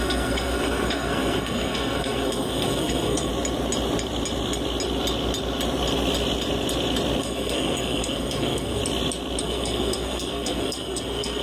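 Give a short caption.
Boat engine running steadily under way, with a fast, even knocking beat and rattling over a low hum.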